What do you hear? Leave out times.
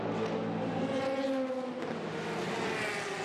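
Cadillac V-Series.R prototype racer's naturally aspirated V8 at racing speed on the track.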